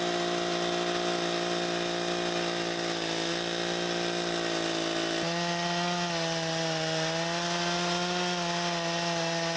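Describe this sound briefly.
Echo Timber Wolf two-stroke chainsaw running at high revs while cutting through a large maple burl.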